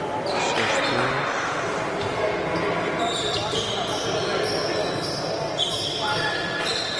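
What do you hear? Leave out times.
Live basketball play on a hardwood court in a large, echoing hall.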